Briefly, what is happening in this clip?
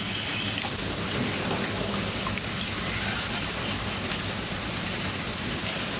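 A small boat being paddled on a bayou: paddle dips and drips with scattered light knocks, over a steady high-pitched insect drone.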